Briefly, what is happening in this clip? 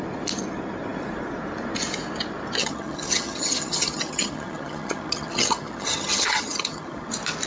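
Stiff cardboard flash cards being handled by a toddler: faint rustling, scraping and small taps as the cards slide against each other.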